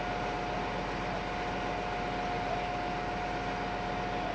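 An engine running steadily, with a steady high whine over it; it cuts off abruptly just before the end.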